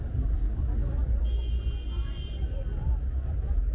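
Street ambience of a wet city road: a steady low rumble of traffic with passers-by talking. About one and a half seconds in, a thin high-pitched tone sounds for about a second.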